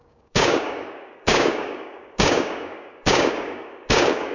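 Romanian WASR-10 AK rifle in 7.62×39 fired six times, evenly paced single shots a little under a second apart, each trailing off in an echo. The first shot comes about 0.3 seconds in.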